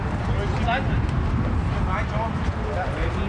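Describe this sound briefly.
Scattered distant shouts and calls from football players on the pitch over a steady low rumble.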